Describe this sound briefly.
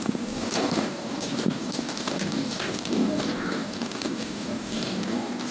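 Stiff plastic basket-weaving strands clicking and rustling as fingers loop them and pull a knot tight, in many small, irregular ticks.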